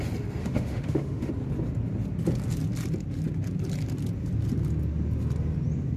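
A steady low engine hum from a running motor, with light clicks and rustles as a new fuel-filter element and its plastic wrapping are handled.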